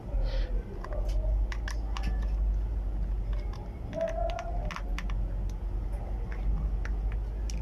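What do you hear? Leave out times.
Irregular small clicks and taps of plastic and metal as an Infinix Note 5 (X604) smartphone is taken apart by hand with a small tool, over a low steady hum.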